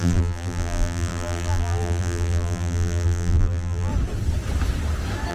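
Log flume boat moving through water, with water rushing and splashing at its bow over a steady low rumble of wind on the microphone.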